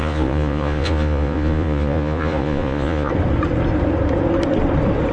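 Steady low hum of a boat engine running, with a few faint clicks.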